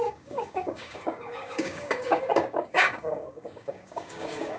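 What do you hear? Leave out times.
Chickens clucking in low, repeated calls, with a few sharp taps.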